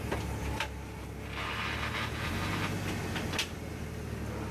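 Off-road Jeep's engine running at low revs as it crawls and repositions on rock, with a gritty scraping of tires on rock and dirt about one and a half to two and a half seconds in and a few sharp knocks.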